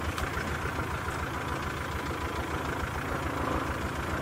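Safari game-drive vehicle's engine running steadily at low speed while it drives along a grassy track, heard faintly from the vehicle.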